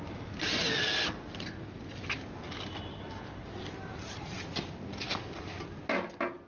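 Cordless drill-driver spinning a wood screw through a steel stand's foot into plywood, one short burst of about half a second about half a second in, followed by small clicks and two sharp knocks near the end.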